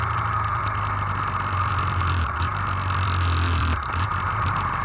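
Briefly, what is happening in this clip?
Hyosung GD250N's single-cylinder engine cruising steadily under a loud rush of wind.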